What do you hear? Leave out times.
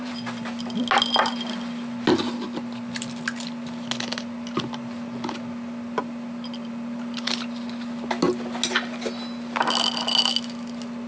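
Breakfast tableware handled on a wooden table: a glass bowl, a metal spoon and glass containers set down and moved, giving scattered knocks and clinks, a few of them ringing like glass. A low steady hum runs underneath.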